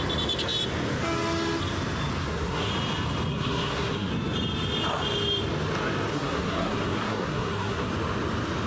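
Diesel engine of a large coach bus running close by in steady street traffic noise, with short horn toots about a second in and again a few seconds later.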